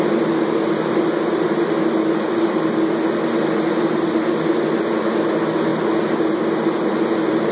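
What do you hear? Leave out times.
Kawasaki R142A subway train pulling into the station.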